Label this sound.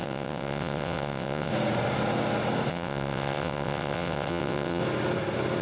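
race car engine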